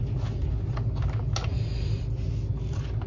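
Hand screwdriver turning out a screw from a Hoover vacuum's plastic base plate: scattered light clicks and ticks of the screw and plastic, over a low steady hum.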